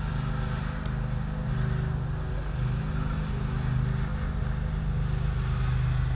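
A motor running with a steady low hum whose pitch wavers slightly.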